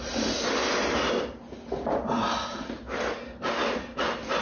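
Two people slurping ramyeon noodles: one long slurp, then a run of shorter ones.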